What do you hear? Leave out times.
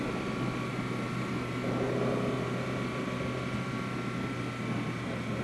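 BMW E30 320is's S14 four-cylinder engine, fitted with Schrick cams, a carbon airbox and an Evo2 muffler, running at road speed over a steady haze of road noise.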